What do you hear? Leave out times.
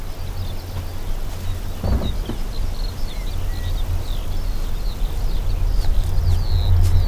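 Small birds chirping over a field, with a low drone underneath that swells steadily louder.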